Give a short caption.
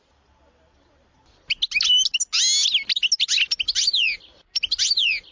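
European goldfinch singing.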